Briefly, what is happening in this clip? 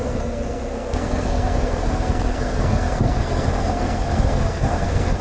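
BMW R1250 GS Adventure's boxer-twin engine running under way.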